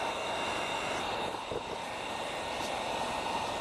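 Wagner electric heat gun running steadily, a rush of blown air with a thin high whine over it.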